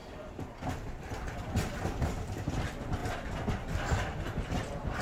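Hiroden (Hiroshima Electric Railway) articulated streetcar rolling past close by, its wheels clattering over the rail joints and points in irregular knocks, growing louder over the first second as it comes near.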